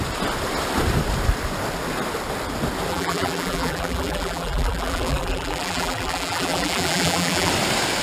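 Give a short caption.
Sea surf washing and breaking over rocks, a steady rushing wash, with wind buffeting the microphone.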